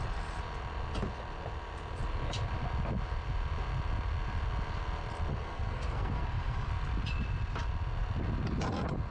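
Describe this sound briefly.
Fishing boat's engine running at idle, a steady low rumble, with wind on the microphone.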